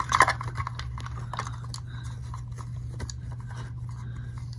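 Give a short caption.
Handling noise of LEGO pieces being pushed and set down on carpet.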